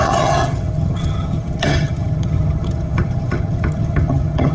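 A metal ladle scraping and tapping against the side and bottom of a metal pot as cooked rice is broken up: scattered light clicks, a brief scrape at the start and a louder knock about one and a half seconds in. A steady low hum runs underneath.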